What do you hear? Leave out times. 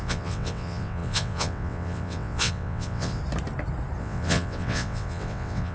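Irregular small clicks and taps of a screwdriver, wires and a plastic lamp holder being handled as the black and white wires are fastened under the fixture's terminal screws, over a steady low background rumble.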